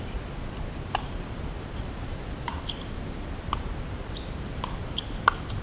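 Pickleball rally: the short hollow pock of paddles striking a plastic ball, about five sharp hits roughly a second apart, the loudest near the end, over a steady low rumble.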